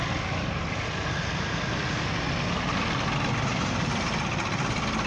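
Massey Ferguson 240 tractor's three-cylinder diesel engine running under load as it hauls a heavily loaded sugarcane trolley, a steady low throb that grows a little louder about halfway through.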